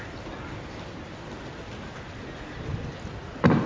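Steady outdoor background noise with a short, faint call at the start, and a sudden loud thump near the end that is the loudest sound.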